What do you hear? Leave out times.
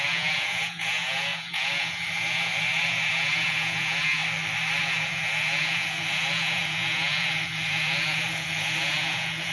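Caterpillar motor grader's diesel engine running steadily as the grader works a gravel road.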